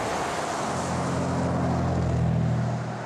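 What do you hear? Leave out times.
Road traffic noise: a steady wash of cars passing on the highway.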